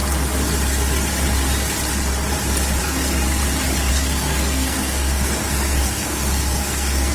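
Meritech CleanTech ELF-C automatic hand-washing machine running its wash cycle: a steady rush of water spraying onto hands inside its cylinders, over a constant low hum from the machine.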